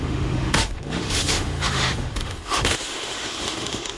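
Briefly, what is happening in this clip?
Motorcycle engine running steadily at highway speed.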